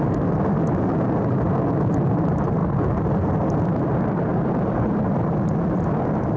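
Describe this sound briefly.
Steady deep roar of the erupting Cumbre Vieja volcano, with faint sharp crackles scattered through it.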